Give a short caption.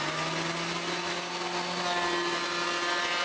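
Benchtop thickness planer running and planing wooden boards: a steady motor whine over a low hum, its pitch sagging and recovering as the boards feed through the cutterhead.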